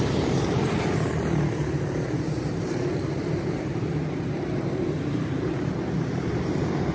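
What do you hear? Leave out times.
A pack of quarter midget race cars running laps together, their small single-cylinder engines buzzing in a steady drone that swells and fades as the pack comes round.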